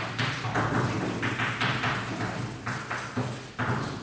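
Chalk on a blackboard as a line of handwriting goes up: a quick run of short tapping, scraping strokes, about two or three a second.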